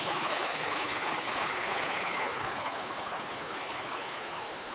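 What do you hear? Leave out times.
Road traffic.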